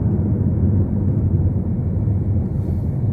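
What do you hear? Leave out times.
Car engine and road rumble heard from inside the cabin while driving.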